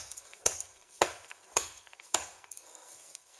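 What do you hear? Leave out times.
Cold Steel Trailmaster survival knife chopping into the trunk of a dead quaking aspen.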